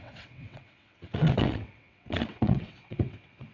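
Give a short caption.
Paper seal stickers being picked, peeled and torn off a small cardboard box, with irregular thunks and scrapes as the box is handled and knocked about.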